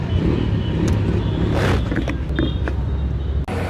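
Street traffic: motor vehicle engines running steadily nearby, with a few clicks and a brief whoosh of a passing vehicle about two seconds in. The sound cuts off suddenly near the end.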